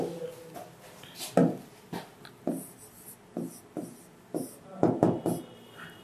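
Pen tip tapping and scratching on an interactive display screen while writing: a string of short, separate taps and strokes, with a quick cluster a little past the middle and a sharper tap near the end.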